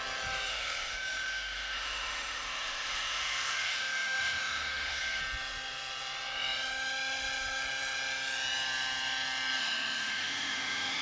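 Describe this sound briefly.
A 600-size nitro radio-control helicopter flying aerobatics.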